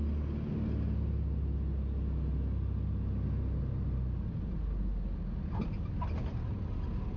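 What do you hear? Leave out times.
Twin six-cylinder Lycoming piston engines and propellers of a Britten-Norman Islander, heard from inside the cabin: a loud, steady drone on the final approach.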